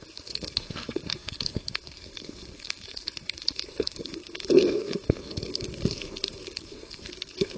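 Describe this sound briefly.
Underwater sound picked up by a camera moving over a shallow coral reef: a continuous crackle of fine clicks over a muffled, sloshing water rumble.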